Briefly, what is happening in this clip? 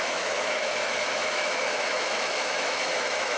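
A hair dryer runs steadily on high, blowing wet acrylic paint across a canvas.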